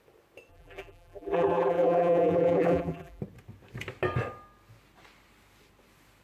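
A hand handling things on a kitchen counter: a loud scuffing, rustling noise for nearly two seconds, then a few sharp clinks about four seconds in, one of which leaves a short ring, as a glass bottle is gripped and moved.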